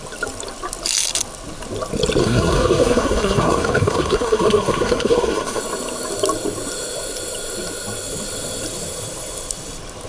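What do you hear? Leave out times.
A scuba diver's regulator breathing underwater: a gush of exhaled bubbles alternating with a hissing inhale, about three slow breaths.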